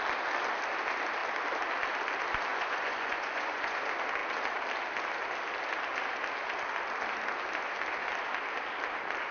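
Audience applause: many people clapping in a dense, steady patter.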